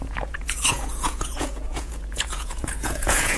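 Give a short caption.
Close-miked biting and chewing of frozen ice pieces topped with basil seeds: a steady run of sharp crunches and cracks as the ice breaks between the teeth.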